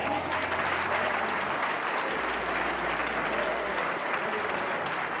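Congregation applauding: many hands clapping together, easing off slightly near the end.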